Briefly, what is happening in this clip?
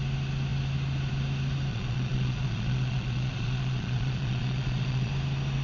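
Robinson R44 helicopter in level flight, heard from inside the cabin: a steady drone of the piston engine and rotors with a strong, even low hum.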